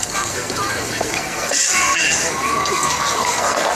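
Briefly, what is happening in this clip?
Indistinct voices of players and spectators talking and calling out around the field, with no clear words.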